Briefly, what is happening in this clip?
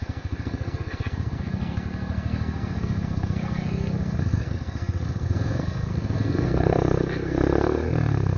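Dirt bike engine running at low trail speed, rising and falling in pitch as the throttle is worked.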